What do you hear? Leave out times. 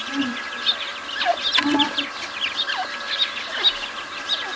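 Grey francolin chicks peeping faintly, a rapid, continuous run of short high cheeps, with a few lower calls among them.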